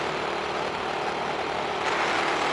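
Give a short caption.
Suzuki Raider 150 carburetted motorcycle running steadily on the road, its engine hum mixed with steady road and wind noise.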